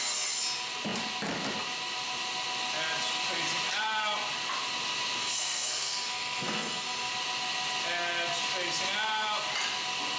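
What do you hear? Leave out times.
SawStop table saw running with a steady whine, its blade cutting a shallow groove in a thin wooden side piece that is pushed across it with a push block. The sound surges briefly as the board meets the blade.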